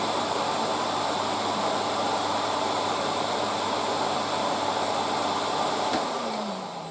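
A 1987 Electrolux Z2020 cylinder vacuum cleaner's motor running steadily and smoothly on its first switch-on after years sealed in its box. About five and a half seconds in it is switched off with a click, and the motor winds down with a falling pitch.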